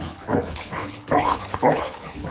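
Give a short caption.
Dogs barking during rough play.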